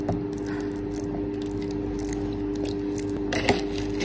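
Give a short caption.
Koko Krunch chocolate cereal poured into a bowl.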